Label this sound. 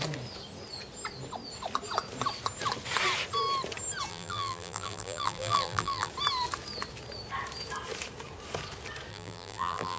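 puppy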